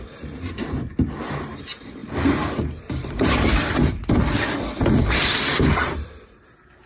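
Cardboard box being handled on a stone countertop: rubbing and scraping with several dull knocks, stopping about two thirds of the way through.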